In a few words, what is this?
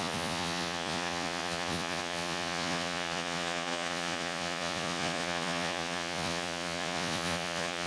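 waterfall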